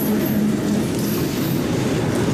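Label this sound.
freight train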